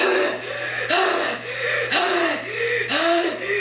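A boy's voice making a steady run of short wordless sounds, each one rising and falling in pitch, about two a second.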